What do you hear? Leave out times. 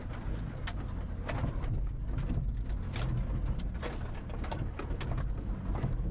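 A 1992 Daihatsu Hijet mini-truck's 660cc carbureted three-cylinder engine running steadily, heard from inside the cab as the truck crawls over rocks. Frequent knocks and rattles come from the cab and body jolting on the rough trail.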